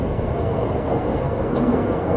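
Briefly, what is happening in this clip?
Commuter electric train running at speed, heard from inside the driver's cab: steady rumble of wheels on rail.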